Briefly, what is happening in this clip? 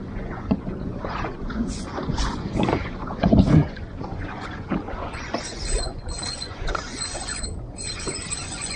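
Water lapping and sloshing against a plastic fishing kayak.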